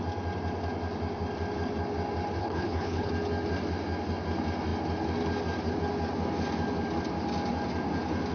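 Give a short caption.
Diesel locomotive engine running under power as it approaches and passes, a fast, steady low throb with a steady whine over it, growing louder as it draws near.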